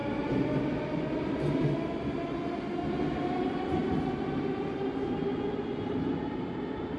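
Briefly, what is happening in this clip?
Metro train pulling out of a station platform.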